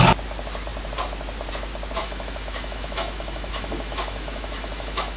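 Deckel milling machine running, cut off abruptly under half a second in. Then faint, steady ticking about once a second, with a quieter, faster ticking beneath it.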